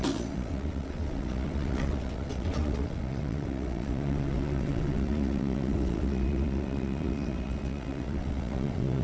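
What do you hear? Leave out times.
Diesel engine of a VolksBus 17.230 OD city bus idling steadily at a standstill, a low rumble whose pitch drifts a little.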